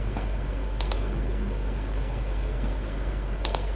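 A few light computer mouse clicks over a faint steady hum: a single click about a third of a second in, a quick pair at about one second, and another quick pair near the end.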